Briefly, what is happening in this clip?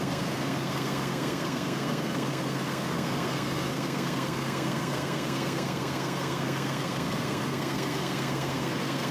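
Helicopter engine and rotor running steadily in flight, heard from inside the cabin as a loud, even drone with a constant low hum.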